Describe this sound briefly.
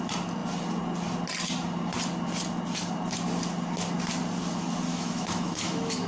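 Metal spoon scraping and clicking against a stainless steel bowl as crumbly steamed grated tapioca is mixed, in scattered irregular strokes over a steady low hum.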